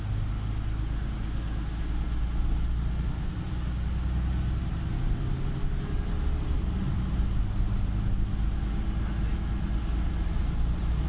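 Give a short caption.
Cabin noise inside a moving Volvo diesel bus: a low engine and road rumble, with an engine drone that slowly rises and falls in pitch, a few light knocks and rattles, and a faint steady high whine.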